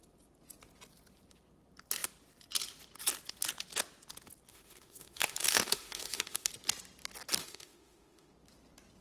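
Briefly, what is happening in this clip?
Trading card pack wrappers being torn open and crinkled, in two spells of loud crackling with a quieter stretch of cards being flipped through in gloved hands between them.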